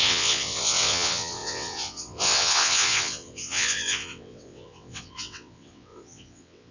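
Footsteps crunching and rustling through dry leaf litter and undergrowth in uneven bursts, stopping about four seconds in, with a few faint clicks after.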